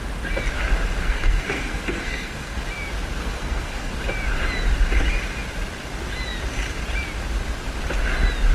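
Wind rumbling on the microphone of a rowing shell underway on open water, with water noise that swells every few seconds. Short high chirps recur throughout.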